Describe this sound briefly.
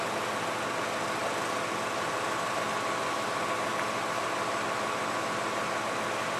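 An engine idling steadily: a constant hum with several steady tones over a rushing hiss, unchanging throughout.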